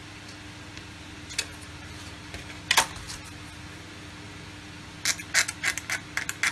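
Hobby knife blade scraping the corner of a plastic model-kit wing spar in quick strokes, about four a second, starting a little after four and a half seconds in, to chamfer off a corner that fouls the spar. Earlier there are two light clicks from the plastic parts being handled.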